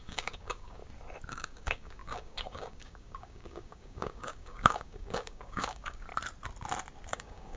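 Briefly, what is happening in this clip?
Close-miked mouth sounds of eating a curried crab by hand: crunching on shell, chewing and sucking meat and gravy from the shell, with many sharp, wet clicks.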